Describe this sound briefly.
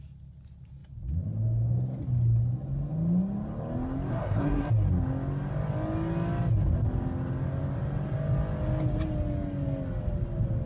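BMW X4 M40i's 3.0-litre turbocharged inline-six (N55) heard from inside the cabin: a quiet idle.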